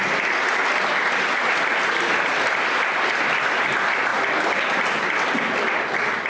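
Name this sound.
applause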